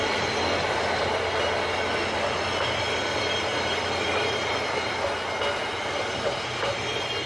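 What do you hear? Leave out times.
VIA Rail passenger train passing close by.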